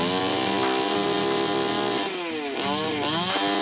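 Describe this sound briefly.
Stihl 038 Magnum II chainsaw's 72 cc two-stroke engine running on its first fuel in many years.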